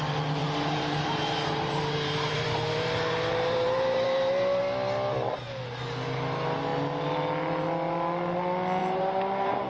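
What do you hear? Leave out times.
Performance car engines accelerating hard through the gears with loud exhausts.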